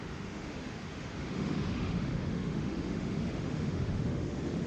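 Ocean surf and wind buffeting the camera microphone: a steady rumbling noise that swells louder about one and a half seconds in.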